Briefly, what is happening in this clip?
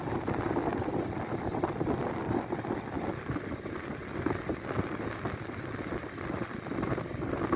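Wind buffeting the phone's microphone over the rush of surf, a steady noise that swells and eases.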